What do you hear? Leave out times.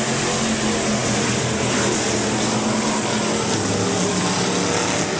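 A pack of pure stock dirt-track race cars running at racing speed. The engines are loud and steady, their pitch rising and falling again and again as the cars accelerate and sweep past.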